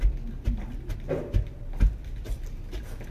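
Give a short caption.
Wooden pestle pounding in a hollowed-log wooden mortar.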